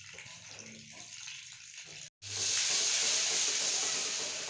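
Butter melting and sizzling in hot oil in a kadai. The sizzle is soft at first, then after a brief break about two seconds in, loud and steady as the butter foams.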